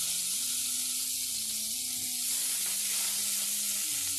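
Beef seekh kebabs sizzling in shallow oil on a hot grill pan as they are turned over with a silicone spatula: a steady frying hiss.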